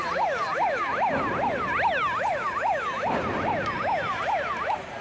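A siren-like yelping tone, fast rising-and-falling sweeps repeated about two and a half times a second, cutting off shortly before the end, over a steady arena crowd noise.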